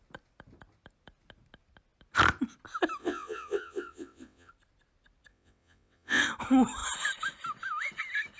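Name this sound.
laughter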